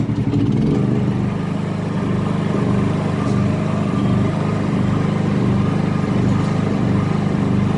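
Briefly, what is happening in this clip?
Gasoline engine of an XLNT SL6500W-SE silent (canopied) generator being started on choke: a few clicks.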